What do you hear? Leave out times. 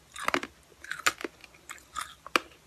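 Close-up mouth sounds of a lollipop's hard candy being bitten and chewed.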